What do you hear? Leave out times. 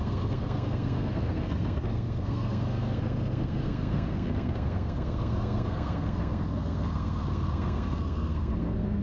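Cruiser motorcycle's engine running under way with wind and road noise.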